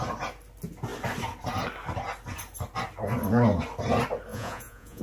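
A coonhound wriggling on her back on a rug, with soft rubbing and shuffling, and one low drawn-out vocal sound from her about three and a half seconds in.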